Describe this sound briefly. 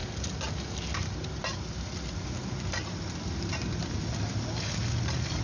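Food sizzling in a hot steel wok while a metal spatula stirs and scrapes it, with frequent sharp clanks of metal on metal over a steady frying hiss.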